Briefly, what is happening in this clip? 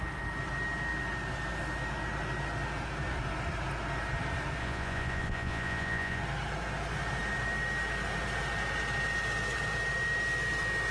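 Kubota M100GX tractor's diesel engine running while a tractor-mounted Pellenc leaf remover works the vine row, with a steady high whine over the engine.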